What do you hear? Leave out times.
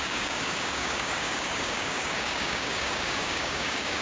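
Mountain stream rushing over boulders in small cascades of white water: a loud, steady rush with no breaks.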